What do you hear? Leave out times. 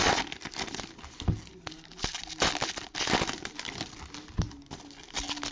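Baseball card pack wrappers being torn open and crinkled by hand, in irregular bursts of crinkling and tearing with short pauses between.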